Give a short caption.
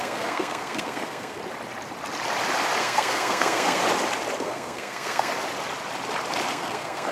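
Atlantic Ocean waves breaking and washing up a beach.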